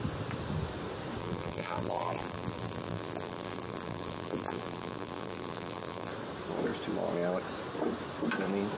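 Steady high-pitched insect chorus, with a few sharp metallic clicks and knocks from hands working a backhoe's hydraulic cylinder and pin; the loudest knock comes near the end. Brief low, muffled voices are heard in the last couple of seconds.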